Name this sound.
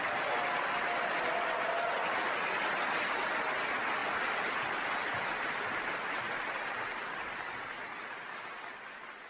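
audience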